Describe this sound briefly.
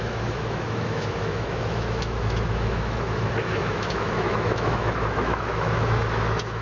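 Steady city street traffic noise.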